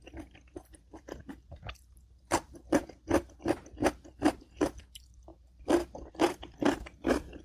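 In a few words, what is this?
chewing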